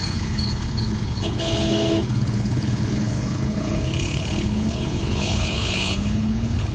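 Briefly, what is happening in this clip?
Street traffic heard from inside a moving vehicle: its engine runs steadily.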